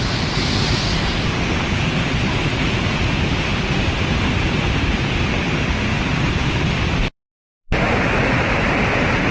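Mountain stream water rushing steadily. It drops out to dead silence for just under a second about seven and a half seconds in, then comes back.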